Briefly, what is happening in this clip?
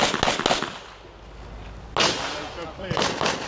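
Pistol shots in quick pairs and short rapid strings, repeated many times. Some shots are sharp and loud, others fainter.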